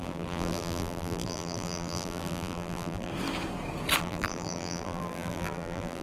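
Metal ice cream scoop working through firm frozen ice cream in a plastic tub, with two sharp clicks close together about four seconds in. A bird repeats a short, high chirping call about every three seconds, and a low steady hum runs underneath.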